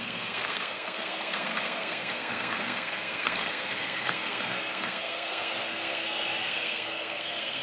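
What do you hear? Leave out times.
Electric hand mixer running steadily with its beaters churning inside a hollowed-out pumpkin, a motor whir with a steady hum under it.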